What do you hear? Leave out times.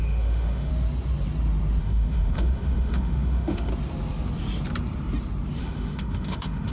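Car driving, heard from inside the cabin: a steady low rumble of engine and road noise.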